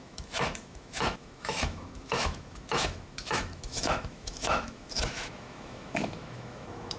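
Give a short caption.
Kitchen knife chopping on a cutting board.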